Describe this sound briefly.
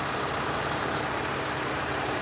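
A 40-ton rotator tow truck's diesel engine running steadily.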